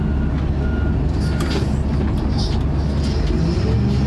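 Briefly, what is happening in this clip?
Case 621G XT wheel loader's diesel engine running, heard from inside the cab.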